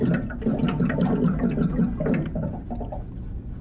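Water gurgling and glugging as it pours, with an irregular bubbling that cuts off suddenly near the end.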